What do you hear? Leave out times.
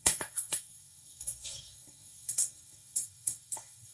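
A wire-mesh frying skimmer scrapes and clinks against a steel kadhai as fried pieces are scooped and drained out of hot oil, over a faint sizzle of the oil.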